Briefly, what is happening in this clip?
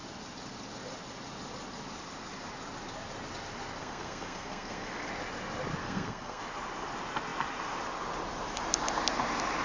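A car passing along the street.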